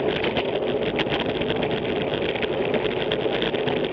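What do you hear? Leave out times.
Steady rushing wind noise on the microphone of a camera moving through city road traffic, mixed with the running of car engines and tyres on the road.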